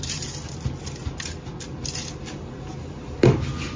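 Old Bay seasoning shaken from its shaker can onto salmon in a foil-lined pan: faint, light crackling patter. A single sharp knock about three and a half seconds in, the loudest sound.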